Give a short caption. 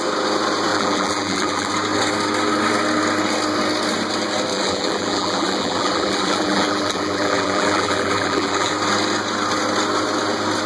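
Craftsman 18-inch corded electric lawn mower running.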